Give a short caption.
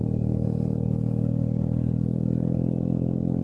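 Motorcycle engine running steadily.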